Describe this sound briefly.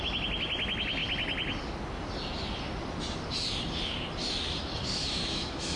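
Songbirds calling outdoors.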